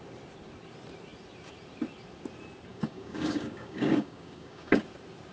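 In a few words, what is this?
handling noise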